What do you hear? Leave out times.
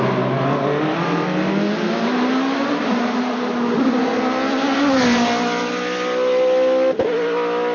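Race car engines at full throttle on a hillclimb course. The pitch climbs and drops sharply again and again as the cars shift quickly through the gears.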